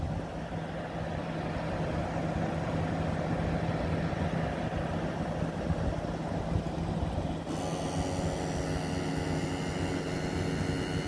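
Small 12-volt portable air compressor running steadily with a low, even hum, pumping the bait launcher's air tank up toward about 150. About seven and a half seconds in, a higher whine joins the hum.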